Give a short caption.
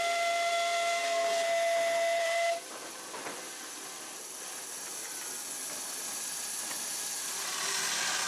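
A miniature steam locomotive.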